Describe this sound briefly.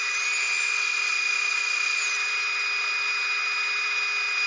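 Power tool's electric motor running steadily with a high whine.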